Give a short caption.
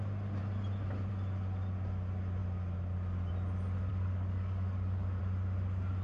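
Heavy diesel engine of earthmoving machinery running steadily under load, a deep, even hum with occasional light metallic clanks.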